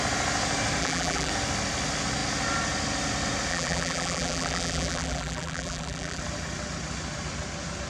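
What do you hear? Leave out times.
Engines of heavy road-building machines, a road roller among them, running steadily.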